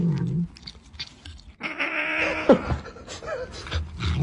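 A cat growling with a low, wavering rumble as it bites into a banana. The growl stops for about two seconds partway through, leaving softer noises, and starts again near the end.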